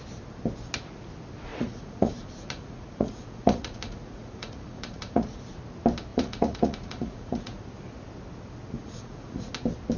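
Dry-erase marker writing on a whiteboard: short, quiet taps and squeaky strokes in scattered bursts as a chemical structure is drawn.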